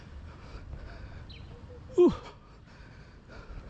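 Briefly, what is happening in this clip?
A man breathing hard from walking up a steep hill.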